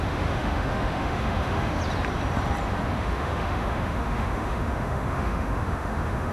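Small utility vehicle's engine running steadily as it drives over the grass pitch clearing dew, mixed with steady outdoor background noise.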